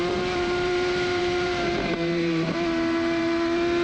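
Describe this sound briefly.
Close-up exhaust note of a Suzuki GSX-R 750 K7's inline-four through a Yoshimura R55 slip-on muffler as the bike is ridden. The pitch climbs and falls as the rider accelerates and eases off, with several sudden jumps in pitch at the gear changes.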